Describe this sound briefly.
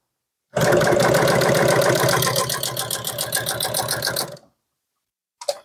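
Juki industrial sewing machine stitching a small folded piece of upholstery material in two runs.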